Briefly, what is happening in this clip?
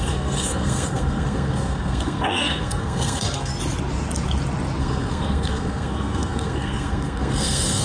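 Eating sounds: a fork clinking and scraping on a ceramic plate while twirling instant noodles, with chewing.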